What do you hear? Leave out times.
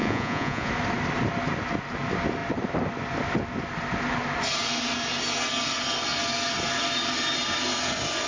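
A belt-driven circular saw bench cutting firewood logs.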